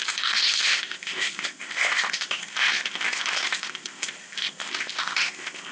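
Plastic wrapper of an Oreo cookie package crinkling in the hands as it is worked open, in irregular crackles and rustles.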